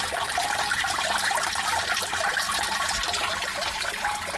Newington Road, Newcastle upon Tyne, UK - Storm drain and cars, Newington Road
Walking Festival of Sound
13 October 2019
Storm drain, cars, rain/water.
North East England, England, United Kingdom, 13 October 2019